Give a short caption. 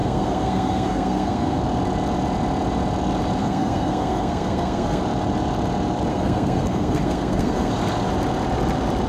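Steady engine and road drone heard from inside a moving vehicle, with a continuous whine that holds nearly the same pitch throughout.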